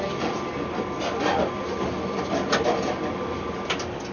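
Tokyu Setagaya Line tram running, heard from inside the car: a steady mechanical hum and whine, with two sharp clicks in the second half.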